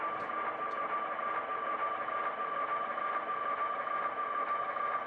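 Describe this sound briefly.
HO scale model train running slowly along the track, a steady mechanical drone with a strong, constant high hum.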